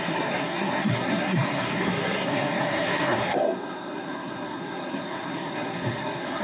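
Steady electrical hum, with one sharp knock about three and a half seconds in.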